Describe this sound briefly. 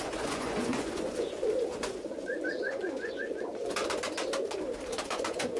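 Many roller pigeons cooing at once in a continuous, overlapping drone.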